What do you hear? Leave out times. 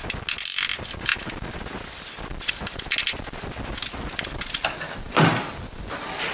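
Screwdriver scraping and crunching into a rotten chassis corner of a 1983 Mercedes-Benz W123, going from thin rusty metal into expanding foam and filler. It comes in irregular scrapes and crunches.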